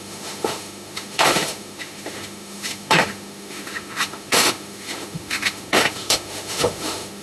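High-heeled shoes knocking against one another as they are picked up and set down, about six short, sharp clacks a second or so apart, two of them close together about five and a half seconds in.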